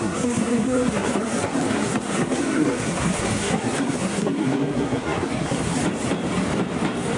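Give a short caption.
Electric commuter train running on the Tobu Tojo Line, its wheels clattering over the rail joints.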